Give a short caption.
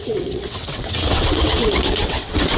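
Domestic pigeon cooing several times, short wavering low calls.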